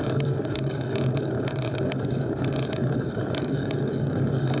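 Knobbly bike tyre rolling over a gravel track: a steady humming drone over rumble from the ground, with frequent small clicks and rattles from loose stones and the bike.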